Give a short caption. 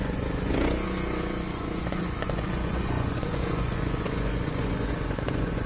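Trials motorcycle engine being ridden at low speed over a rough forest trail, its revs rising and falling with the throttle.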